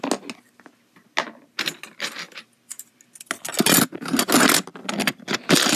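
Close handling noise of a phone held and repositioned by hand: irregular rustling, rubbing and small knocks right at the microphone, in a louder cluster a little past the middle and again near the end.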